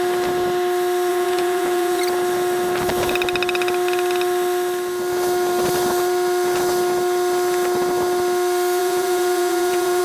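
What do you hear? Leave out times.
A steady hum held on one pitch with overtones, at an even level throughout.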